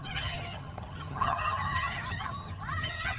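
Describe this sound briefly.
A flock of seagulls calling overhead.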